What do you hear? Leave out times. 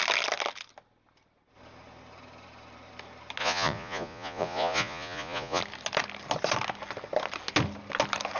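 Hard clear plastic toy water pistols cracking and crunching under a car tyre.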